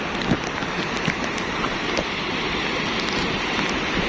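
Volcanic lahar, a flood of muddy water and debris, rushing steadily down its river channel with a rumble. Occasional sharp ticks sound through it.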